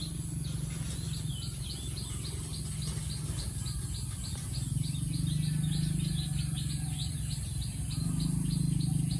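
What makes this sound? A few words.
bird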